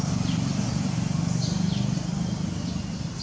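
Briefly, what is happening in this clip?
A motor vehicle engine running close by and fading steadily as it moves away.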